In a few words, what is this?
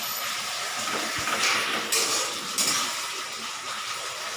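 stirring pan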